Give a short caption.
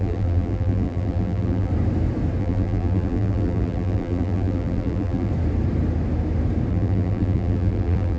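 1961 Rover P4 100's straight-six engine running steadily with road noise inside the car while driving.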